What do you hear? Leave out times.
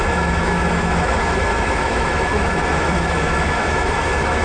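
Steady low rumble of a double-decker bus on the move, heard from inside on the upper deck.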